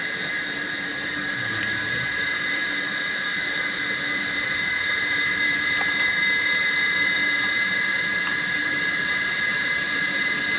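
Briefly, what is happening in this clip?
Steady machine drone with a high, even whine, running without change in pitch or level.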